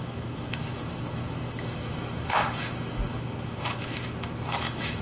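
Chef's knife slicing a red bell pepper into strips on a wooden cutting board: one sharp knock of the blade on the board about two and a half seconds in, then a few softer cuts.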